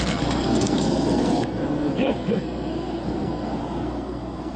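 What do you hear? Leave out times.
Crinkling and crackling of an instant-noodle packet as a dry noodle block is shaken into a pan of boiling broth on a propane camp stove.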